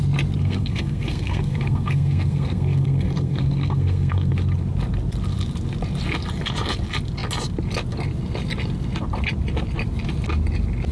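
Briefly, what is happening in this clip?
Close-up chewing and biting of a breaded fried fish sandwich, with many small crunching clicks throughout.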